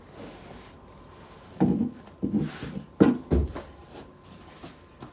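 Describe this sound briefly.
Household handling noises: soft rustling.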